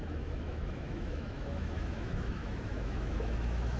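Road traffic: a low, steady engine rumble that gets a little louder near the end.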